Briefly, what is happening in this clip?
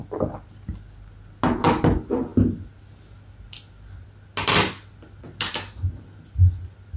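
Plastic shell and parts of a Microsoft Bluetooth mouse being handled and worked with a small screwdriver: irregular sharp plastic clicks, scrapes and light knocks.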